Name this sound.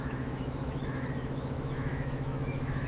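train horn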